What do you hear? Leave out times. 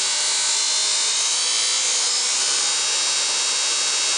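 Motenergy ME-1003 brushed DC motor spinning freely with no chain on, revved on the throttle.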